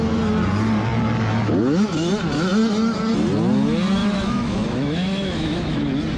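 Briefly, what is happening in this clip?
On-board sound of a motocross bike racing in a pack: its engine revs up and down through the gears, with the engines of other bikes close by rising and falling in pitch around it.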